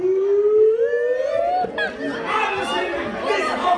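A single voice, amplified through the hall, holds one long note sliding up about an octave over nearly two seconds. Then the audience chatters and calls out over it.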